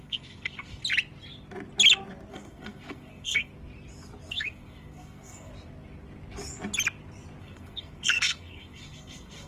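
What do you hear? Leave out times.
Budgerigars chirping and squawking in short, scattered calls.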